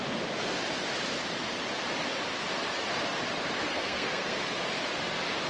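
Steady rushing noise of sea surf breaking on the shore, broken by a split-second silent gap just after the start.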